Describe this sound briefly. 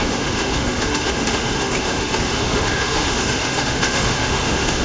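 Small motorized rail trolley running along a narrow-gauge track: steady loud running noise of the engine and wheels on the rails, with occasional short knocks.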